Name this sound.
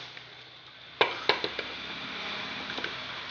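drill press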